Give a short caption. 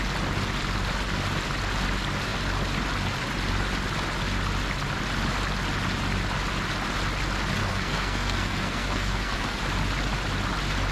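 Water rushing and splashing along the hull of a sailboat motoring slowly through calm water, over the low, steady hum of its engine.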